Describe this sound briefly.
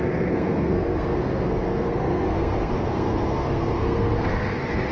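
Racing go-kart engine running continuously on track, heard from the driver's seat.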